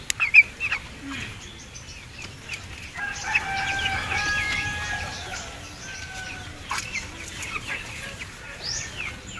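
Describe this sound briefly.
A flock of young broiler chickens peeping.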